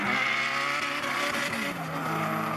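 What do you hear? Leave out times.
Two cars launching off a drag-strip start line at full throttle, engines revving up through the gears.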